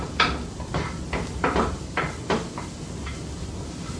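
Light clicks and taps of a cooking utensil against a pan, about ten of them at an uneven pace, stopping shortly before the end.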